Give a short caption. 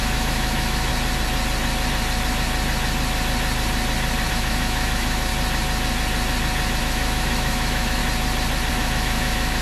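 A car engine idling steadily, an even hum that does not change.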